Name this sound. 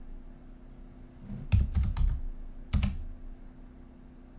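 computer keyboard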